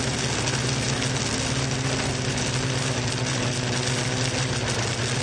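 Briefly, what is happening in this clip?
Quadcopter drone's electric motors and propellers humming steadily in flight, the pitch shifting slightly as it manoeuvres.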